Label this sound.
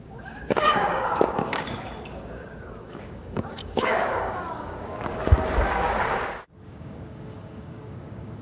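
tennis rally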